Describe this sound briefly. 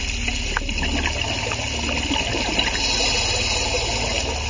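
Underwater sound on a scuba dive.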